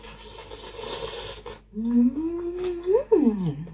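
A woman eating spicy food makes a long, airy sucking sound at her mouth for nearly two seconds. She then hums a long closed-mouth 'mmm' that rises in pitch, holds and drops sharply.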